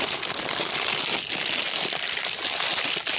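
Plastic packaging bag being crumpled and crinkled in the hands: a dense crackling that starts suddenly and keeps going.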